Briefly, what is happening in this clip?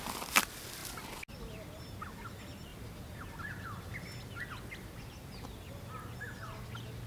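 Scattered short bird calls and chirps, fowl among them, over a faint low hum.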